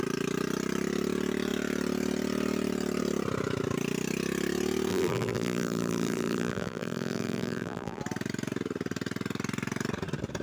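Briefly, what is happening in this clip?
Small trail motorcycle ('motor Sukhoi') engine pulling in low gear up a steep dirt track.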